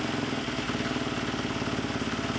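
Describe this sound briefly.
Freshly rebuilt Husqvarna FE 350 single-cylinder four-stroke dirt bike engine, bored out to 366, idling steadily with its idle raised slightly.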